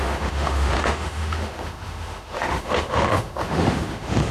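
Thick cornmeal cake batter poured from a plastic bowl into an aluminium baking pan, with soft, irregular scraping as a spatula works the last of the batter out of the bowl, a few stronger scrapes about three seconds in.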